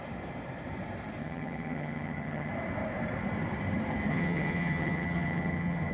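Tatra KTNF6 articulated tram approaching and passing close by on the track, its running noise growing loudest as it goes past about four to five seconds in. A whine falls in pitch as it nears, over a thin steady high tone.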